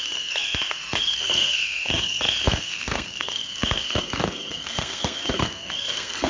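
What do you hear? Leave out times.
Fireworks going off at close range: a rapid string of pops and bangs mixed with many shrill whistles.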